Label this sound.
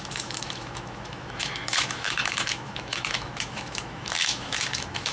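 foil wrapper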